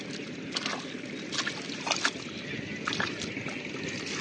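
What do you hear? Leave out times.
Wet mud squelching and water sloshing as a person wades and crawls through shallow muddy water, many short irregular splashes and clicks over a steady low background noise.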